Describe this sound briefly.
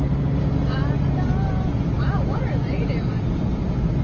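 Semi truck's diesel engine running, heard inside the cab as a low drone whose pitch shifts a few times, with a voice over it in places.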